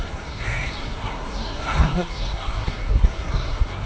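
Small birds chirping now and then over a steady low rumble.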